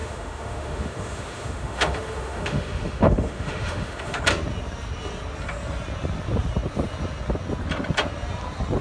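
Doosan DX225LCA crawler excavator's diesel engine running under digging load as the bucket works a pile of dirt and rock. Several sharp clanks and knocks of the bucket and stones come through, the loudest about three seconds in.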